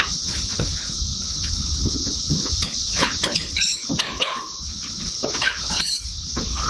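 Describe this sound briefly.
Cicadas droning steadily in the background, with scattered metallic clinks and knocks of wrenches being picked up and handled on a concrete floor.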